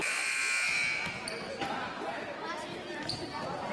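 Gymnasium scoreboard horn sounding once for about a second, a steady buzzing tone, during a stoppage in a youth basketball game; voices and gym noise follow.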